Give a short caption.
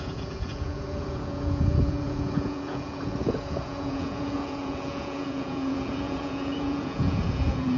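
Liebherr 746 crawler dozer's diesel engine running under load, its pitch dipping and recovering as it works, with clanks from the tracks and blade.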